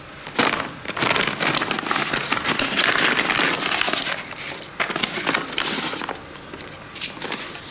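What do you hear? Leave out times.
Paper rustling and crinkling in irregular bursts as a brown paper envelope and loose paper are handled.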